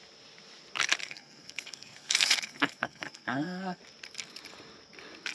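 Handling noise of a topwater lure being worked free from a largemouth bass's mouth: two rustling, scraping bursts about a half and two seconds in, scattered sharp clicks, and a short wordless vocal sound from the angler about two-thirds through.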